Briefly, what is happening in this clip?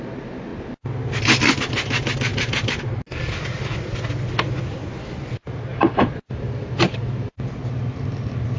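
Handling sounds of cleaning products and household items.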